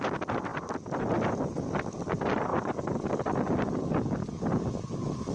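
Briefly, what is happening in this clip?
Gusty wind buffeting the phone's microphone, swelling and dropping in loud bursts, over rushing floodwater.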